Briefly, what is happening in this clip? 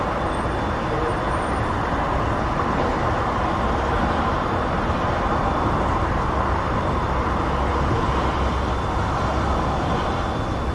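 Continuous traffic noise from a distant busy motorway: a steady rush of tyres and engines.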